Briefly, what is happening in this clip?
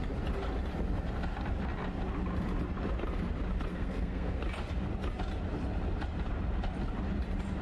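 A Class 47 diesel locomotive, 47376, passes with its Sulzer twelve-cylinder engine running as it hauls a passenger train. Its coaches follow, rolling by with a continuous rumble and repeated clicking of wheels over rail joints.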